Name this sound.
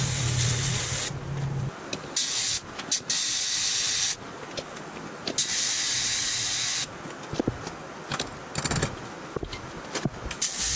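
welding arc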